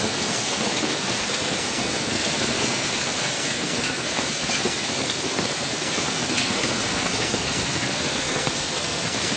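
Heavy rain mixed with hail pouring down on pavement and a parked car, making a dense, steady hiss with a few faint ticks of individual stones.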